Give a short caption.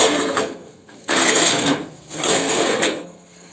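Homemade loader carriages, steel sleeves fitted with small ball bearings, pushed by hand along steel pipe guides, the bearings rolling on the pipe.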